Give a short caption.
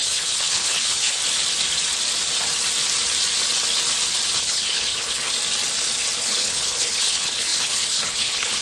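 Cod fillets and sliced red onion frying in oil in nonstick pans, a steady sizzle throughout. A few light clicks come through it.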